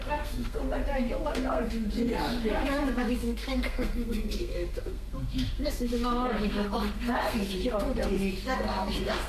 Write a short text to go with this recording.
conversations of older women in the afternoon, project: : resonanzen - neanderland - social ambiences/ listen to the people - in & outdoor nearfield recordings